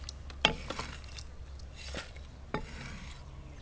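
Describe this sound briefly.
Hand food preparation with a kitchen tool.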